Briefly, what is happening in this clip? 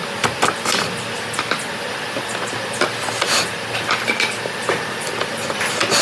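Short wooden boards handled and set by hand into a bench's seat frame: scattered light wooden knocks and clacks at irregular intervals.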